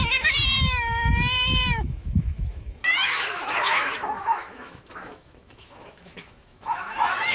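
Cats fighting: a long, wavering yowl for about two and a half seconds, then, after a short break, harsh screeching calls twice.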